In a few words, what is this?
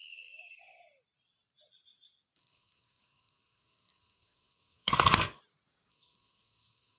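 dove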